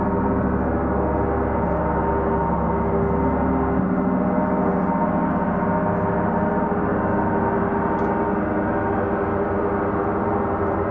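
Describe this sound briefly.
Several large suspended gongs played together as a gong bath: a dense, sustained wash of many overlapping ringing tones at a steady level.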